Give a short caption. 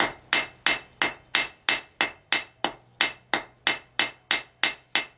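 Blacksmith's hand hammer striking red-hot steel bar on an anvil in a steady rhythm, each blow ringing off the anvil.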